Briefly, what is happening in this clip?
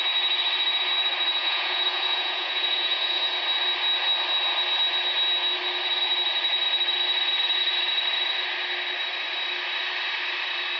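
Jet engines of a Boeing 747-400F freighter taxiing at low power: a steady rushing noise with a high, even whine, slowly fading as the aircraft moves past.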